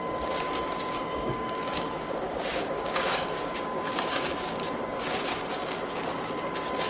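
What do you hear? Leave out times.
Steady machine hum with a thin, even whine running throughout.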